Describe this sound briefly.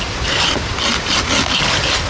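Hand bucksaws cutting through a dead log, with steady, fast back-and-forth strokes of the blade in the wood. The first saw is a folding bucksaw.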